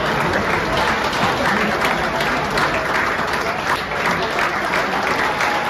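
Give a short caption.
Audience applause: many hands clapping steadily.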